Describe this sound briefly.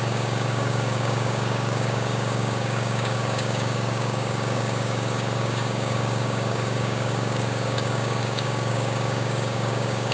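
Small engine running steadily at one speed, driving the water pump that feeds the drill pipe during hand-drilled borehole work.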